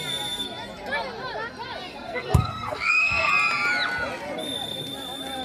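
Spectators talking and calling out, with a single sharp thud of a futsal ball being struck about two seconds in, then a loud shout from the crowd.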